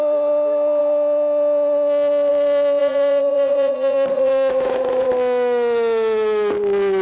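A male football commentator's drawn-out goal cry, 'gooool', held as one long note with its pitch slowly sagging over the last few seconds.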